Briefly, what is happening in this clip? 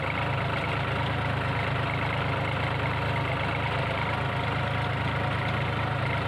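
New Holland 4710 tractor's diesel engine running steadily under load while ploughing, heard close up from the driver's seat.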